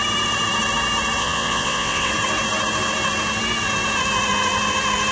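Power drill running steadily under load with a high whine, drilling out a broken bolt in a truck wheel hub; its pitch sags and it stops right at the end.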